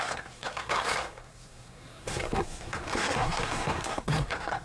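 Blister-carded Hot Wheels die-cast cars being handled and shuffled: irregular plastic clicks, taps and crinkles, with a short lull about one and a half seconds in.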